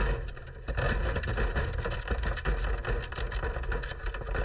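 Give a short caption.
Prairie dogs scrabbling about a wire-mesh cage close to the microphone: continuous crackling and scratching, with low bumps.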